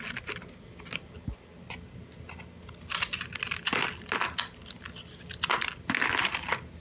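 Plastic snack-packet wrapping crinkling and rustling as it is handled, in two spells: about three seconds in, and again around six seconds.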